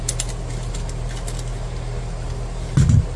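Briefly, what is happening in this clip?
Small metal hardware being handled as a wheel is bolted to a dolly plate.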